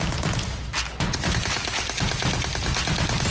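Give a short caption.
Submachine gun firing full-auto.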